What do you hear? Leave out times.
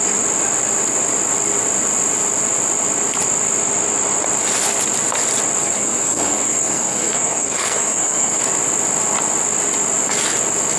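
Steady, high, unbroken trill of insects outdoors, with scattered soft rustles and small clicks of gloved hands digging through potting soil in a plastic tub.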